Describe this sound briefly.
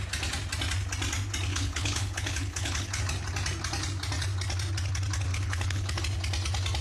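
1979 Harley-Davidson FXS Low Rider's Shovelhead V-twin engine idling steadily, with no revving.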